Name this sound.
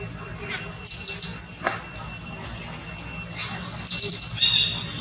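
bird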